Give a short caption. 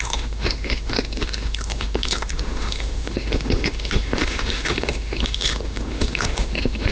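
Close-miked chewing of a mouthful of syrup-soaked McDonald's hotcakes, with many sharp wet mouth clicks throughout, over a steady low hum.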